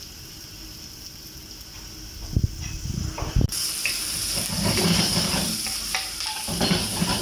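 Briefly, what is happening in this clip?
Onions and garlic sizzling gently in oil in a frying pan.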